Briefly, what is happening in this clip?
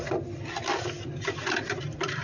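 Irregular clicks, taps and rustles of a 4-USB DC clip charger and its cardboard box and plastic packaging being handled.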